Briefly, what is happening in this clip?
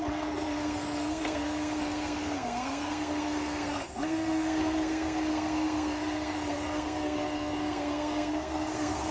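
Electric drive motors and gearbox of a radio-controlled Komatsu bulldozer model whining steadily as it crawls through mud, the whine dipping briefly in pitch and level several times.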